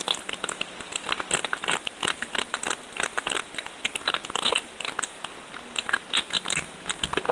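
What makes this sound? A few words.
cat chewing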